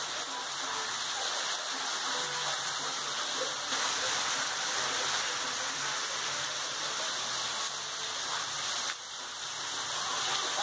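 Heavy rain falling steadily on a wet cobblestone street, an even wash of noise that dips briefly about nine seconds in.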